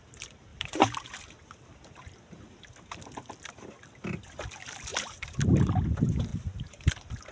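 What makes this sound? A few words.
boat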